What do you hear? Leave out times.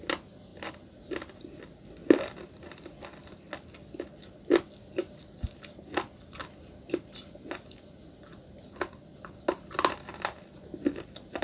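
Hard chunks of grey-white clay stone (battergray nakumat) being bitten and chewed.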